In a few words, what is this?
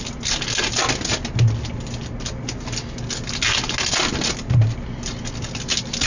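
foil wrapper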